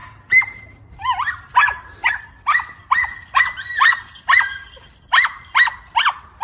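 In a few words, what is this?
dog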